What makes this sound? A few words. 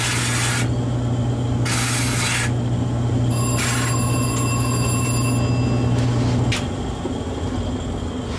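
drum sander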